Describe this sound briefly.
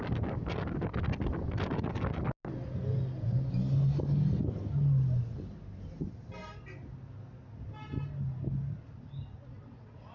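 Car travelling with loud wind buffeting and road noise at the microphone. After a sudden break it gives way to quieter street traffic.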